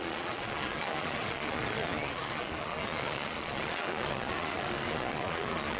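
Electric 1/8-scale RC truggies racing on a dirt track: a steady wash of noise from motors and tyres on dirt, with faint rising and falling motor whines.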